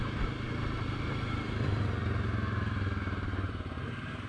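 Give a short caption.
ATV engine running while the quad is ridden along a dirt trail.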